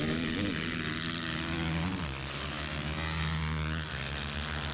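Dirt bike engines racing on an ice track, running at steady high revs with the pitch shifting twice, about one and a half seconds in and again a little after three and a half seconds in.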